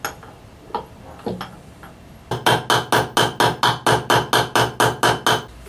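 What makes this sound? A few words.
power tool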